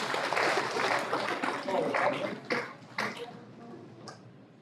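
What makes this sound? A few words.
applause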